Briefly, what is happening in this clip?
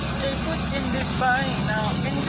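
Steady engine and road drone heard inside a moving car's cabin, with faint, indistinct voices.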